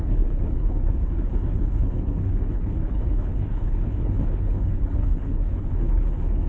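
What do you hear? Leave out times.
A car driving steadily along a road: a constant low rumble of engine and tyres on the road surface.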